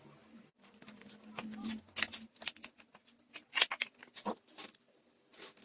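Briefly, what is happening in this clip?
Hands handling a toy train made of aluminium drink cans, cardboard matchboxes and plastic toy wheels: scattered light clicks, taps and scrapes.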